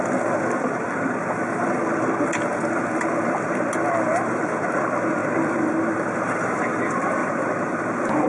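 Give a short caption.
Outboard motorboat running at speed: a loud, steady rush of wind, water and engine noise.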